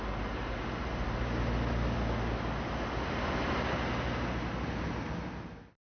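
Road traffic noise with a steady low engine hum, fading out quickly near the end.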